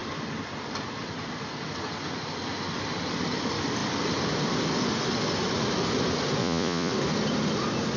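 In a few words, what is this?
ride train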